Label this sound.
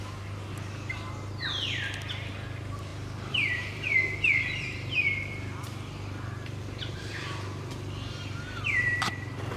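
bird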